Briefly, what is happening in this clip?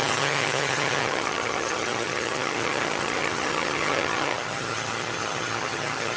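Predator 212cc single-cylinder four-stroke engine running with a generator-style muffler. Its speed is changed several times.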